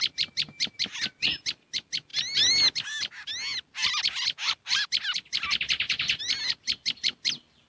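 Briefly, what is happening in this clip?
Bird-lure call recording mixing agitated prenjak lumut calls with kancilan bakau (mangrove whistler) and sogon (sunbird) calls.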